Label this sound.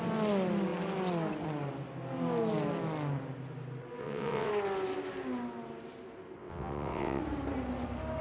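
car engine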